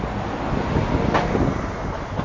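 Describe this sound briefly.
Outdoor ambience: a low rumble of passing vehicles with wind on the microphone. A few sharp clicks sound over it.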